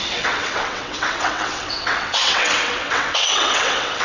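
Table tennis rally: the ball clicking off the table and the two players' bats in turn, a sharp click about every half second, each with a short high ping.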